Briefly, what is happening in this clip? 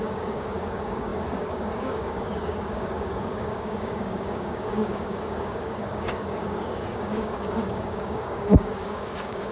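Honeybees buzzing steadily as a low hum around an open hive whose frames are being worked. A few sharp knocks of wooden hive frames and boxes being handled come through.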